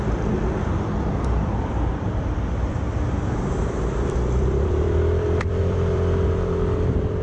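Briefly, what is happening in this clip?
Yamaha motor scooter running while ridden, with steady engine and road noise.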